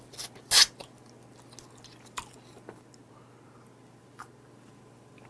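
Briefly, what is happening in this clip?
Close-up eating sounds of a man gnawing and chewing meat off pork neck bones from gamjatang. Wet mouth sounds are broken by scattered sharp clicks.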